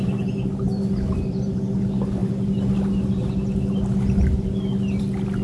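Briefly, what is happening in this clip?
Steady drone of a motorboat engine out on the lake, holding one pitch throughout.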